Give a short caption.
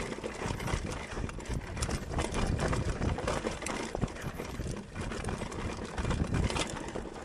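Mountain bike rolling down a dirt trail, heard from the rider's own camera: continuous tyre and trail noise with a low rumble, and the chain and bike parts rattling and clicking over rough ground.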